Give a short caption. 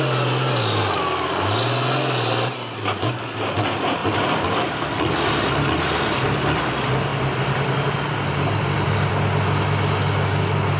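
International Harvester pulling tractor's diesel engine at full throttle under load, its pitch wavering as it pulls.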